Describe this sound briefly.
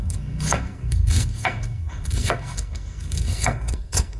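Kitchen knife slicing red onions on a wooden cutting board, each cut ending in a sharp knock of the blade on the board.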